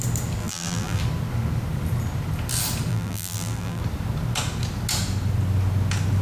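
Socket ratchet working a 10 mm bolt: a handful of short ratcheting strokes at irregular intervals as the fuel-tank mounting bolts are loosened, over a steady low hum.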